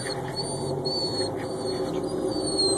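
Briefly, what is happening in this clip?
Low, steady noise from a car creeping along in traffic, with a thin, high whistling tone that comes and goes in short pieces.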